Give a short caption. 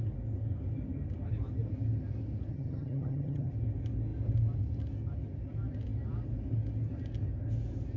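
Steady low rumble of a moving train, heard from inside the passenger carriage, with faint voices in the background.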